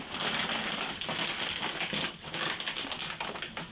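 Plastic bags crinkling and rustling as puppies tug and paw at them: a fast, irregular crackle.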